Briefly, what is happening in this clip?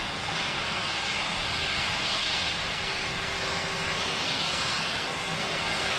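Airbus A320-232's IAE V2527 turbofan engines running, a steady rushing jet noise with a high, steady fan whine over a lower hum.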